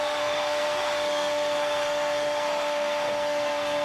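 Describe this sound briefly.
A football commentator's long, held goal cry: one unbroken steady note over a hiss of background noise.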